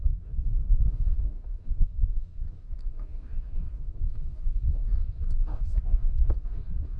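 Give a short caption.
Low, uneven rumble of wind and water around a small fishing boat, with faint voices now and then.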